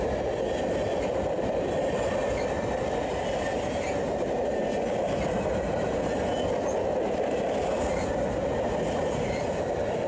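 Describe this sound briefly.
Freight train of covered hopper and tank cars rolling past close by: a steady, loud rumble of steel wheels on rail, with wheels clicking over the rail joints.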